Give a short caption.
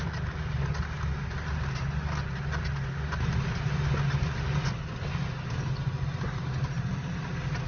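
Off-road vehicle's engine running steadily in a low drone, heard from inside the cabin while driving up a rough, stony track, with small rattles and knocks from the vehicle over the stones.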